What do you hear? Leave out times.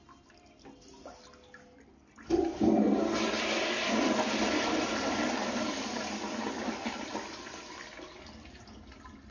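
A TOTO C48AS toilet flushing.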